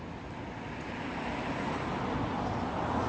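A road vehicle passing on the street, its tyre and engine noise swelling steadily and peaking near the end.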